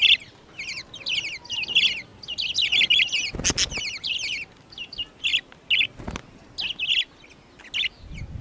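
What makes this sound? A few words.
budgerigar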